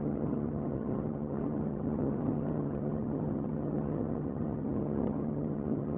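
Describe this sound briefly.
Kawasaki KLR650 single-cylinder engine running at a steady cruise, with a constant rush of wind and road noise on the helmet-mounted camera's microphone over a faint engine hum.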